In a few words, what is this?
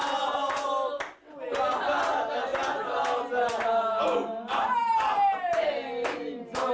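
crowd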